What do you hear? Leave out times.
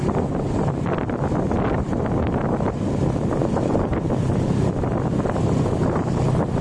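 Wind buffeting the built-in microphone of a chest-mounted camera on a moving motor scooter: a steady, loud low rush with the scooter's small engine humming underneath.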